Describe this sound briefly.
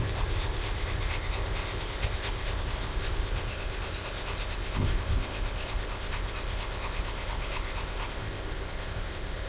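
A Pomeranian panting over a steady background hum, with a few sharp knocks.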